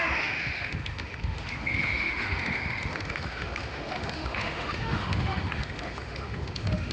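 Shouting voices at a rugby match, then one steady referee's whistle blast lasting about a second, about one and a half seconds in, marking a try being scored.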